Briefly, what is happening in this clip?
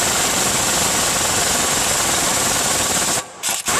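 Pneumatic impact wrench hammering as it spins out threadlocked brake caliper bracket bolts: a few short bursts.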